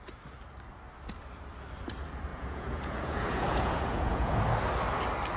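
A rushing noise with a low rumble swells over several seconds, is loudest a little past the middle, and then eases off, with a few faint clicks on top.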